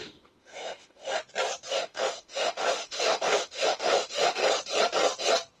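Handheld paper distresser scraped again and again along the edge of a strip of cardstock, about four short strokes a second, starting about half a second in. Each stroke roughs up and frays the paper edge to give it an aged look.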